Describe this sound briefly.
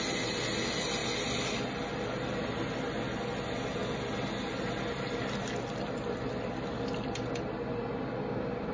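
Tap water running from a bathroom faucet into a plastic bottle, filling it with a steady rush.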